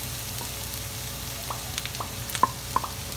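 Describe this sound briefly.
Diced boiled pork lung tipped into a hot stainless-steel wok of sautéed onion, garlic and ginger, sizzling in the oil.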